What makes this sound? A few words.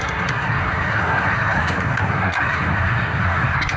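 vehicle engine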